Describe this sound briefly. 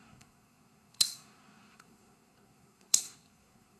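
Hand crimping tool snapping shut on wire butt connectors.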